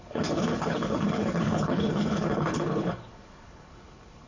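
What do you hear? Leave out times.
Hookah water bubbling as smoke is drawn through the hose.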